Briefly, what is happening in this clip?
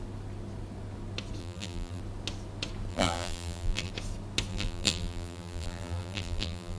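Chalk writing on a blackboard: a run of short, irregular taps and scrapes as the stick strokes the board.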